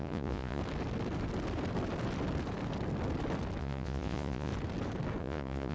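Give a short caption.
Steady, loud wind buffeting on the microphone of a camera carried on a moving motorcycle at road speed, with the motorcycles' engine and road noise mixed in underneath.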